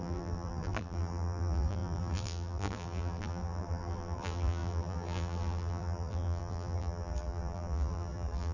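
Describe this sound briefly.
Steady chirring of insects in the woods.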